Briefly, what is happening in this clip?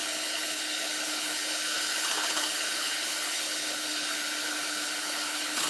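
Electric hand mixer running steadily, its twin beaters whisking a creamy liquid in a plastic bowl.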